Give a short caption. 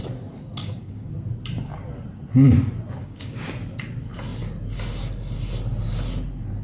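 Close-up eating sounds: a man chewing rice and dry beef with wet mouth clicks and smacks, and his fingers working the food on the plate.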